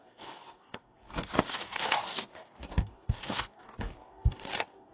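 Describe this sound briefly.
A cardboard hobby box of trading cards being opened and its foil card packs handled and torn: irregular crinkling, tearing and sharp clicks.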